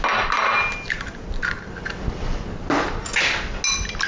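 An egg knocked on the rim of a ceramic bowl and cracked into it, with clinks of a fork against the bowl: a few separate taps, the loudest about three seconds in. Rapid clinking of a fork beating the eggs starts right at the end.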